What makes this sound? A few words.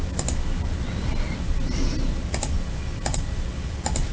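computer mouse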